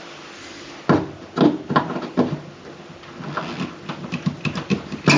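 A mains plug knocking and scraping against a wall socket as it is lined up and pushed in. Starting about half a second in there are a few separate clicks, then a run of small ticks, then a sharper click near the end as the plug seats.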